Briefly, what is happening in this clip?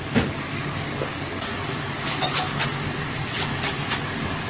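Kitchen work: frequent clinks and knocks of utensils and dishes over a steady low hum.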